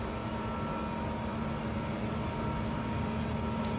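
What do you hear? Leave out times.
IMET X-Tech 410 horizontal metal band saw running, a steady mechanical hum holding a few constant tones.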